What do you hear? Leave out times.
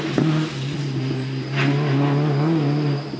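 A rally car's engine at high revs.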